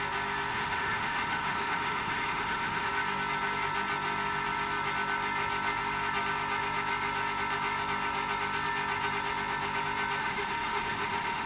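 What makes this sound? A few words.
air compressor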